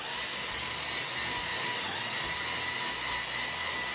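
Electric hand blender with a whisk attachment whipping cream cheese and sour cream frosting in a stainless steel bowl. The motor runs with a steady whine, picks up slightly about a third of a second in, then winds down and stops near the end.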